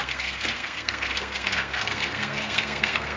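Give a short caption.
A flock of domestic pigeons pecking grain at a feeder: a dense, continuous patter of quick beak taps on seed and feeder, with a brief wing flap.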